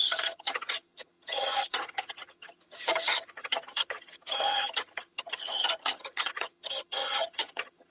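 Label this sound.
cordless drill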